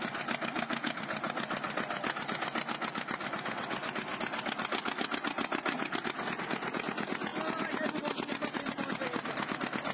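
Small tractor's diesel engine running steadily with a fast, even chug, working under load as it hauls a heavy load up a steep rocky slope.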